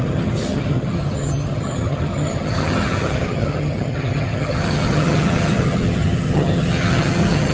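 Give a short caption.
Heavy diesel trucks and city traffic passing through an intersection: a steady low engine rumble that rises and falls as vehicles pull away.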